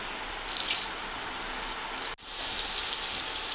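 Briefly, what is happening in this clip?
Sliced onions frying in hot oil in a kadai, sizzling steadily.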